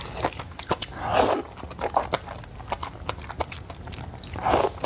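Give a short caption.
Slurping of thick noodles in black bean sauce.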